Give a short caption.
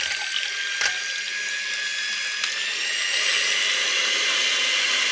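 Electric hand mixer running steadily as its beaters whip egg whites in a glass bowl, with a couple of clicks along the way.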